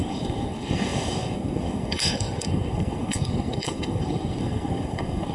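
A few sharp metallic clicks over a low hiss: one loud click about one and a half seconds in, then two fainter ones about a second later.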